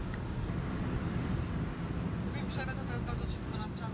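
Steady low rumble of tyre and engine noise inside a car cruising on a motorway.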